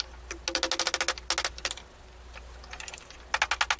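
Small hammer tapping quickly and lightly, driving a bolt's hex head into the recess chiseled in a walnut handle to force-fit it. There is one run of about a dozen rapid taps about a second in, a few single taps, then another rapid run near the end.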